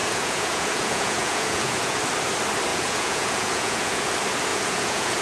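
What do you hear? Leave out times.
Shallow mountain river running over rocks and stones.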